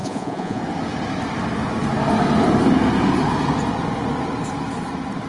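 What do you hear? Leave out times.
A motor vehicle passing by.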